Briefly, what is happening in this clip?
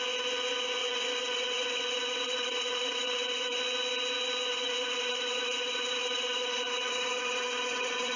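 Chinese variable-speed mini lathe running at steady speed, its motor and headstock gears giving a constant high whine, while a boring bar takes a tiny finishing pass inside a brass part.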